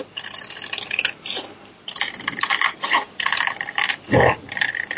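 Scissors with serrated blades cutting through thin card in short, irregular crunching snips, faint.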